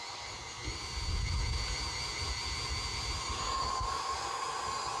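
KitchenAid stand mixer running, its motor giving a steady high whine over a low uneven rumble as the beater churns boiled potatoes in the bowl; it gets a little louder about a second in.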